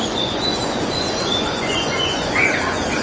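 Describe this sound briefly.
Birds calling.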